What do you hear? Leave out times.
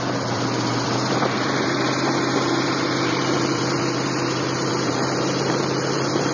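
Rebuilt Chrysler 318 poly V8 inboard of a wooden racing runabout running under way, with a steady rush of water and wind over the hull.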